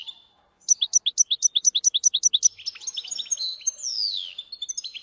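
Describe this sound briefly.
European goldfinch singing: long phrases of fast, high trills and chirps, broken by short pauses.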